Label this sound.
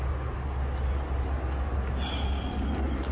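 background noise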